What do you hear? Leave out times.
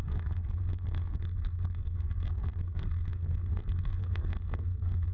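Steady, loud low rumble of riding along a dirt trail, holding an even pitch throughout, with a few faint clicks.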